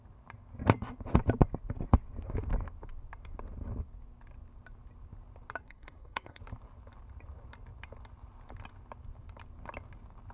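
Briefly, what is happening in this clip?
Raindrops ticking irregularly on the camera.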